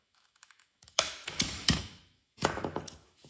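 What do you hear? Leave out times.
Pliers prying the wooden crossbars and staples out of an old wooden picture frame on a table.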